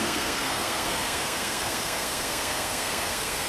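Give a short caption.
Multi-engine V8 pulling tractor at full throttle, pulling the sled.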